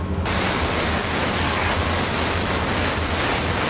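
Airbrush fed by an air compressor, spraying body paint: a loud, steady hiss of air and paint mist that starts abruptly about half a second in.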